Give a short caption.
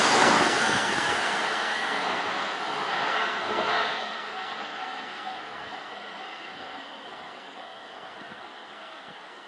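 Two JR East E531-series electric trains passing each other on the double track below.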